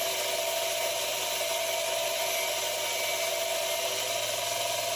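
Parkside bench grinder running steadily with a CBN wheel while a spanner is held against it and ground freehand to sharpen its edge: a constant motor hum under an even grinding hiss.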